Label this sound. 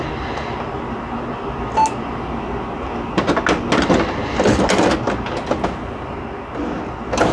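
printer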